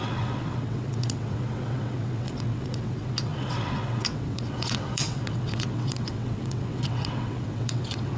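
Lock pick and tension tool working the pin tumblers inside an old Corbin padlock: scattered small metallic clicks and light scraping, with two sharper clicks a little past halfway.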